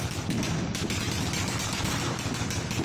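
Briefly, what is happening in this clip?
Fireworks barrage: a brief whistle.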